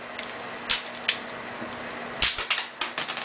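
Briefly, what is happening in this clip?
Sharp plastic clicks from a Lego brickshooter pistol firing and cycling its rubber-band mechanism, with Lego plates clattering onto a wooden tabletop.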